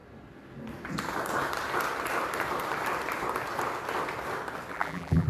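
An audience applauding, starting about half a second in and fading near the end, with a short low thump just before it stops.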